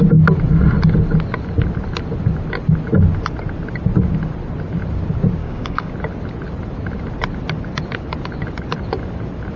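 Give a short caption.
Raindrops ticking at irregular intervals on a rain jacket and kayak, over a faint steady rain hiss.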